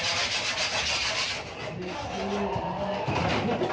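Phone handling noise: fingers rubbing and scraping over the microphone as the phone is moved about, strongest in the first two seconds, then softer, with a sharp knock near the end.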